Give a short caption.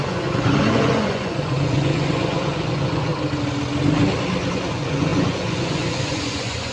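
Heavy diesel engines of a dump truck and bulldozer running.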